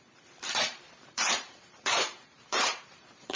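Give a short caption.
Clothing fabric being torn by hand.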